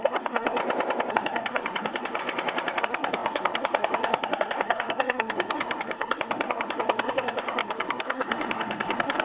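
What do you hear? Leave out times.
A mini excavator's hydraulic breaker hammering in rapid, steady blows at concrete that has set hard inside a mixer truck's drum.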